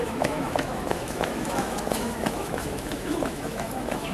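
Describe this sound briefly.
Footsteps of several people walking on cobblestones: irregular sharp clicks of shoes on stone, over indistinct talking of the people around.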